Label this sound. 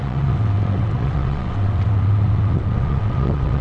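diesel railcar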